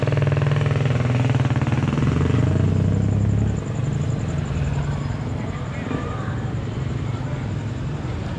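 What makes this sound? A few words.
motorbike traffic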